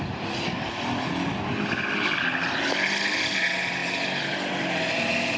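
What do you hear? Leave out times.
The Ram 1500's 5.7-litre HEMI V8 revving up and down again and again as the truck spins donuts on snow.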